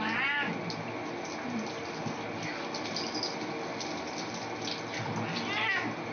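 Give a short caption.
Handheld shower spray running steadily onto a wet cat in a bathtub.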